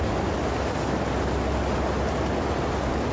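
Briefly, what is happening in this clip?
Steady rushing outdoor noise.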